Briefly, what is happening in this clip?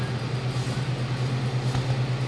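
Steady low machine hum throughout.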